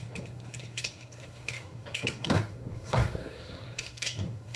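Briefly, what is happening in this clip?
Handling noise close to the microphone: clicks, knocks and clattering of hard objects.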